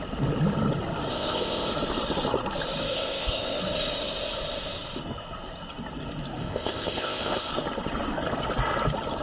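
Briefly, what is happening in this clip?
A scuba diver breathing through a demand regulator underwater.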